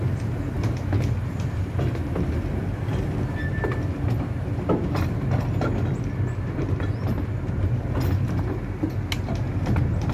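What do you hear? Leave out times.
A 15-inch gauge miniature railway train running, heard from aboard a carriage: a steady low rumble with scattered clicks and clacks from the wheels on the track.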